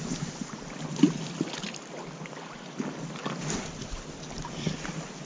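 Steady rushing of the Kenai River's current flowing past the bank, with a few faint, scattered clicks and knocks.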